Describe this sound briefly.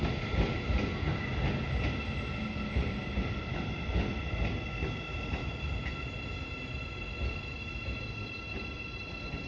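Electric train passing slowly at close range.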